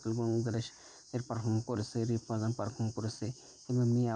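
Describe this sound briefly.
A man talking, with a steady high-pitched hiss underneath.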